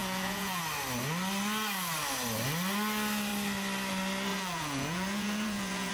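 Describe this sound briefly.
Two-stroke gasoline chainsaw running at high revs while cutting pine limbs, its pitch dipping sharply again and again.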